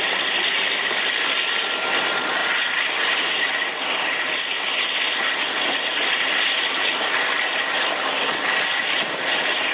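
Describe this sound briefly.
Class 52 'Western' diesel-hydraulic locomotive D1010 running along the line, heard close up from its cab window: steady, loud engine and running noise with a high whine that slowly rises in pitch.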